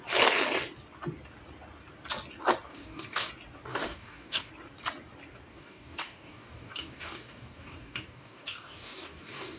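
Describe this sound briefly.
Slurping and chewing instant noodles in soup broth, with scattered light clicks of a plastic spoon against a plastic tray.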